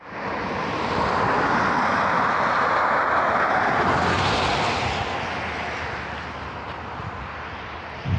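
A car passing on a wet road: its tyre hiss on the wet pavement swells to its loudest about three and a half seconds in, then fades away. A brief low thump near the end.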